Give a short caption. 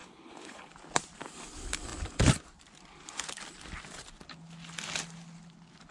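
Footsteps and rustling through dry pine needles and twigs on a forest floor, with irregular crackles and snapping twigs.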